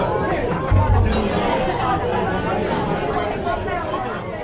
The Cove Inn Public House Portland Dorset UK